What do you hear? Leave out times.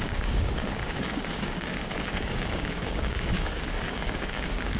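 Bicycle tyres rolling over a sanded asphalt path, a steady crackle of many small clicks, with wind rumbling on the camera's microphone.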